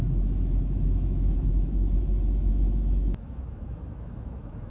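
Car cabin noise while driving: a steady low rumble of tyres and engine. About three seconds in it drops suddenly to a quieter rumble.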